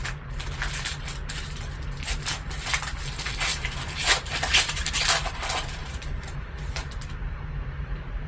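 Foil trading-card pack wrapper crinkling and tearing as gloved hands open it, a rapid run of crackles that is loudest about halfway through and eases off near the end.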